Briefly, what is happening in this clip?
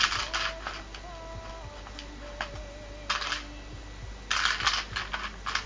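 Plastic LEGO bricks clicking and rattling as hands handle and sort through pieces, in clusters of rapid clicks.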